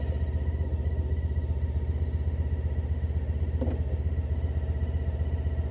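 Honda ST1300's V4 engine idling steadily with an even low pulse while the motorcycle stands still. A sharp click comes right at the start, and a short knock comes about four seconds in.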